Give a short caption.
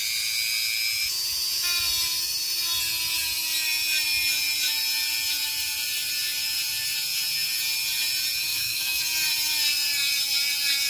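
Handheld rotary tool with a sanding drum whining steadily as it sands a wooden knife handle.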